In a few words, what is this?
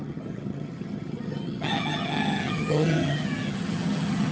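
rooster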